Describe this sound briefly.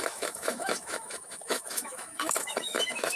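Close-miked crunching and chewing of a chunk of dry red-brown eating clay: irregular crisp crackles as it is bitten and ground between the teeth.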